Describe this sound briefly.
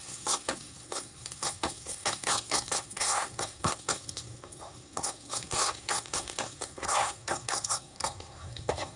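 Steel spoon stirring and scraping in a hot aluminium pan, making rapid metal clinks over a faint sizzle of chopped pieces frying in oil: the tempering for the dal.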